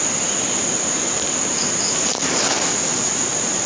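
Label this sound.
insect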